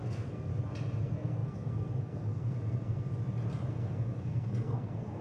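Steady low roar of a glassworks furnace, with a few light clicks about half a second in and again around three and a half and four and a half seconds in.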